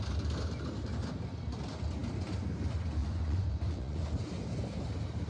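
Freight cars of a Union Pacific manifest train rolling past at close range: a loud, steady rumble of steel wheels on the rail with a rapid clatter of wheel clicks.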